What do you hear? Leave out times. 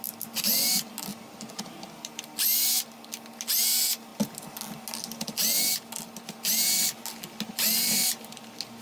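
Cordless drill-driver backing screws out of a plastic power-tool housing, its motor running in about a dozen short bursts that each spin up in pitch. In the later part there are only scattered small clicks and knocks of screws and plastic parts being handled.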